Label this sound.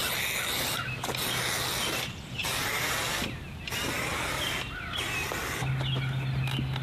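spray paint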